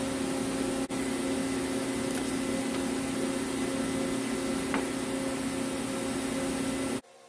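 Steady hum of running workshop machinery, with a faint clink of metal parts about four and a half seconds in. The hum cuts out for about a second near the end, then fades back in.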